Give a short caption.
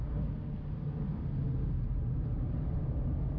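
The 2019 Fiat 124 Spider Abarth's 1.4-litre turbocharged inline-four running under way, heard from the open cockpit with wind and road noise.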